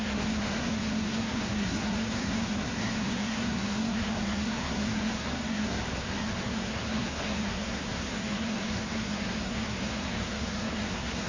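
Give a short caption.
Tow boat's engine running steadily at constant speed: a continuous hum over low rumble and a steady rushing noise.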